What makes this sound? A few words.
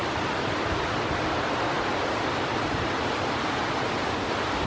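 flowing water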